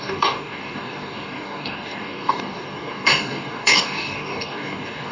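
A metal spoon clinking a few times against a stainless-steel bowl while soft cooked tomato pulp is scooped. The two loudest clinks fall past the middle, a little over half a second apart, each ringing briefly.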